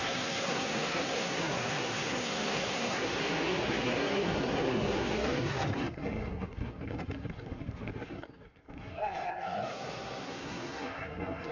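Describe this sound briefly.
Freefall wind rushing hard over a body-mounted camera's microphone, a loud, even roar.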